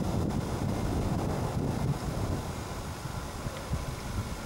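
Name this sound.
wind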